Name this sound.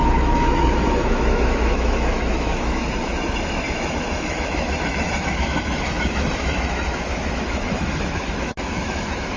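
freight train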